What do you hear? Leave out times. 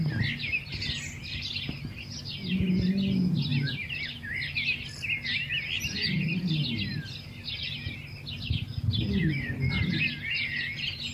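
Small birds chirping in a dense, continuous chorus.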